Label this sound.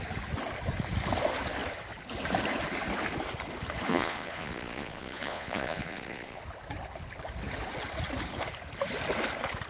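lake waves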